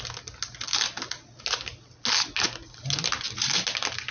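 Foil wrapper of a Panini Rookies & Stars trading card pack crinkling in short, irregular bursts as it is torn open by hand, with a brief lull about halfway through.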